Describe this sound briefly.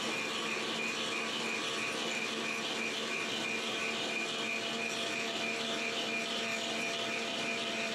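K'NEX motor driving an inverted helix ball lift, a steady buzz with a fast, even pulsing from the running mechanism.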